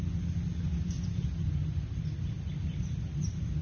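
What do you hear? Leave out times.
Steady high-pitched insect chorus, a continuous buzz with no break, over a low rumble.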